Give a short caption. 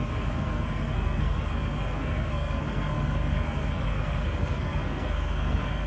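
Steady low hum and rumble with two faint held tones, unchanging, with no sudden events. This is the waiting sound around the fuelled rocket on the pad before ignition, not engines firing.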